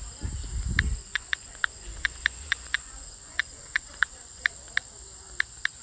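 Touchscreen keyboard key-tap sounds from a smartphone: about fifteen short, sharp clicks at an irregular typing pace as a search phrase is typed. A low rumble comes near the start, under a steady faint high-pitched whine.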